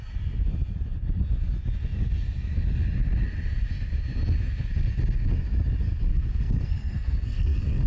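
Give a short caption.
BAe 146-200 airliner's Lycoming ALF502 turbofan engines running, a high whine of several steady tones over a heavy low rumble.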